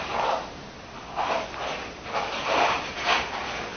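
Handling noise: a cardboard matchbox shifted and rubbed between fingers close to the microphone. It gives a sudden rustle at the start, then several softer scrapes spread through the rest of the time.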